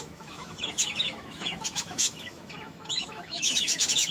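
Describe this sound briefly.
Chickens clucking and calling while feeding, with many short sharp taps of beaks pecking in a metal feeding pan.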